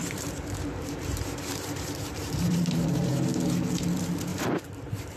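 Folded tissue rubbing over oil pastel on paper, blending the colour, under a low steady hum that comes and goes twice. A single sharp thump near the end.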